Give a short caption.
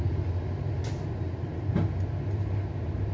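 Scattered knocks of a chef's knife on a wooden cutting board while slicing a bell pepper, over a steady low hum.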